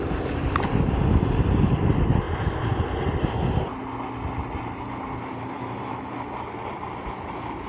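Gusting wind noise on the microphone for about four seconds, then a sudden drop to a quieter, steady outdoor background with a faint low hum.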